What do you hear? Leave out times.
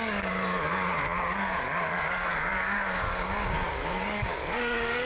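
Traxxas T-Maxx RC monster truck's small nitro engine running with a high buzz, its pitch rising and falling with the throttle. It gets quieter as the truck drives off.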